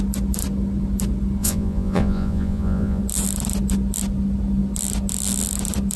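Static electricity discharging in small sharp snaps from a charged fingertip to the steel ball of a bench-vise handle: scattered single clicks, one fuller snap about a third of the way in, and quick crackling clusters in the second half, over a steady low hum.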